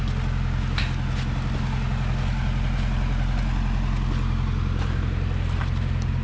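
1969 Massey Ferguson tractor's engine idling steadily, with a few faint clicks over it.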